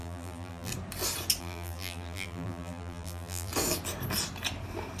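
Eating a whole boiled baby octopus: scattered wet mouth clicks and smacks as the flesh is bitten and sucked, with one louder wet burst near four seconds in.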